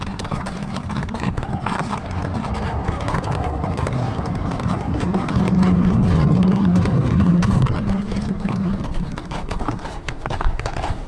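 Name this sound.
horse hooves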